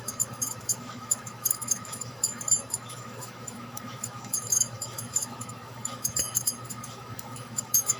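Knitting needles clicking and tapping together in quick, irregular strokes as stitches are worked, over a faint steady hum.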